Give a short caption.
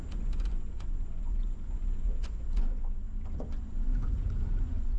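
Johnboat's outboard motor running steadily with the boat under way.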